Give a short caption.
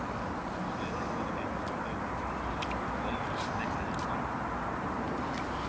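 Steady outdoor background rumble with a few faint clicks.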